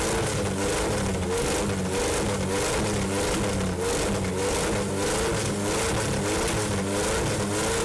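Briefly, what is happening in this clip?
An engine running steadily at an even speed, with a fast, regular wobble in its tone.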